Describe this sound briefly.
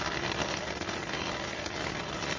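Ice auger boring a hole through pond ice, its blades cutting steadily through the ice and throwing out chips.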